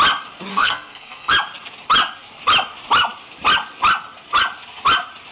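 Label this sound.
dog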